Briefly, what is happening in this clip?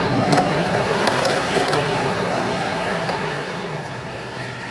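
SISU GTP 4x4 protected truck running along a dirt road, engine and tyre noise steady and loud.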